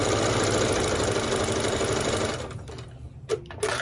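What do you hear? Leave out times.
Sewing machine stitching a straight seam through pieced cotton quilt fabric.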